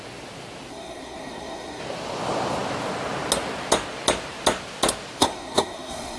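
Seven quick, evenly spaced hammer taps, about three a second, on a wooden stick held against a bent copper ashtray tab resting on a bolt in a vise, to flatten the tab.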